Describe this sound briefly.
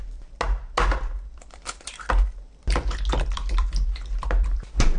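Kitchen handling sounds.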